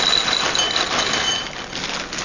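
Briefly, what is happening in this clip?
Dry O-shaped cereal poured from its box into a ceramic bowl.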